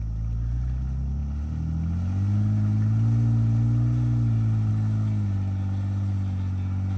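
Toyota Tacoma TRD Sport's engine revving under load as the truck, stuck in swampy mud in four-wheel drive, tries to pull itself free. The engine note climbs about one and a half seconds in, holds, and rises again near the end.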